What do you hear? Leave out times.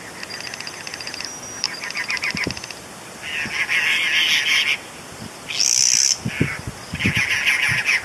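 Cactus wrens singing.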